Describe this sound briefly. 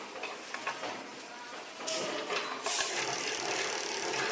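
Light clicks and knocks as tools and a plastic bobbin are handled at a coil winding machine.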